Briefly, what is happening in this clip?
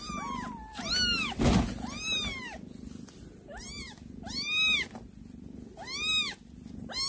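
Young kittens mewing.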